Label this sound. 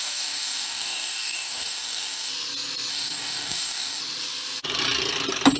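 angle grinder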